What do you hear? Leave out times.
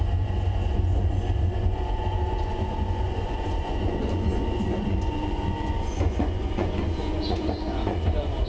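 Running sound of a 227 series electric train, which has mixed Toyo Denki and Toshiba IGBT VVVF inverters, heard from inside the car.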